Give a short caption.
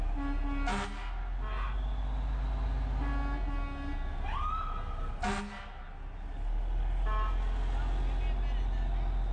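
Parade vehicles going by.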